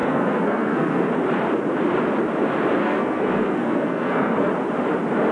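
Active volcano erupting: a loud, steady, unbroken rumbling rush of noise.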